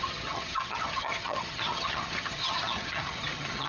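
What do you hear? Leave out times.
A flock of Indonesian village chickens (ayam kampung) clucking while feeding, with many short, quick ticks as they peck.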